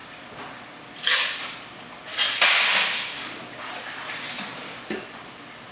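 Bar work with a metal cocktail shaker and ice: the shaken drink is strained into a glass, then a few loud rattling bursts of ice and metal, the loudest about two and a half seconds in, and several sharp clinks near the end.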